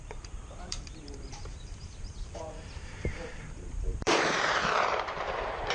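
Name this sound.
rifle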